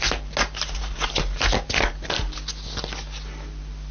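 Oracle card deck shuffled by hand: a quick run of card flicks and snaps that stops about two and a half seconds in.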